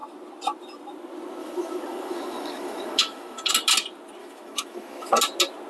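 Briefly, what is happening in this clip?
Metal clinks and knocks of a rear disc brake caliper being fitted back over the pads and rotor.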